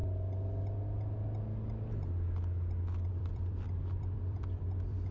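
Alpine A110S's turbocharged 1.8-litre four-cylinder, heard from inside the cabin, pulling gently in third with its pitch rising. About two seconds in it shifts up to fourth and then runs steadily, with a few light ticks.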